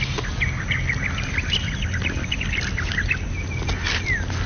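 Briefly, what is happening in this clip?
Small birds chirping and calling in short repeated notes and quick falling whistles, over a steady low rumble and a thin high whine.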